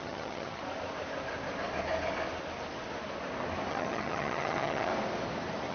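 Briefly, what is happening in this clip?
Strong river current rushing through an open sluice gate and churning against the hull of a loaded wooden cargo boat, a steady, even water noise.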